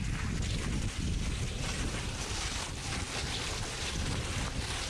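Wind buffeting the microphone on a fast downhill run on cross-country skis, with the skis hissing over icy, packed snow: a steady loud rush with an uneven low rumble.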